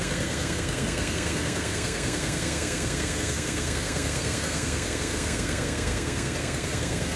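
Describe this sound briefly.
A small engine running steadily at idle: a low hum under an even hiss.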